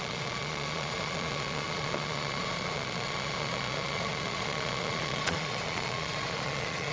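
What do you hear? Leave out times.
Honda Goldwing motorcycle engine idling steadily.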